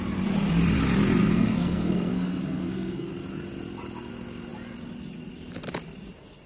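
A motor vehicle's engine passing by: it grows louder to a peak about a second in, then slowly fades away. A short sharp click comes near the end.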